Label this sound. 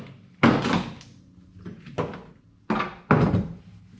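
impact driver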